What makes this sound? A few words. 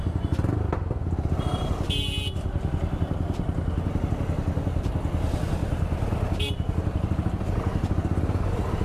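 motorcycle exhaust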